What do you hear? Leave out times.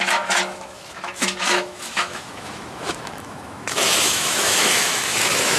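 Steel camp wood-burning stove being handled: clanks, knocks and metallic rings as its door and parts are worked and the ash is tipped out.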